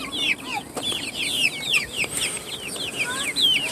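A flock of young white Leghorn chickens peeping: a steady stream of short, high, falling peeps from several birds, overlapping each other.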